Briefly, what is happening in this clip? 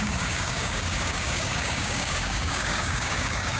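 Water of a tiered fountain spilling from its raised bowl and splashing into the basin below, a steady rushing and splashing.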